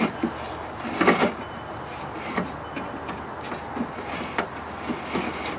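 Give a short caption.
Steel canister of a large semi-truck oil filter turned by hand against a radial arm saw blade, scraping and rubbing in irregular strokes.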